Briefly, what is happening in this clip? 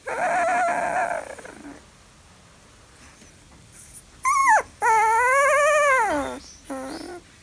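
Sixteen-day-old Labrador puppy whimpering and whining.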